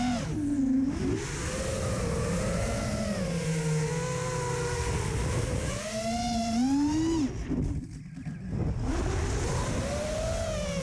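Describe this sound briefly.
An FPV freestyle quadcopter's brushless motors and propellers whine, the pitch rising and falling without pause as the throttle changes. Heard from the camera mounted on the quad.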